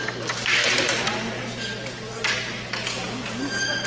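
Wooden crokinole discs clicking on the board: a quick cluster of clacks about a second in and one sharp click about two and a half seconds in, over murmuring voices in the hall.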